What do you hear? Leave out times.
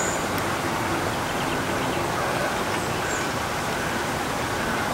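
Steady outdoor background noise.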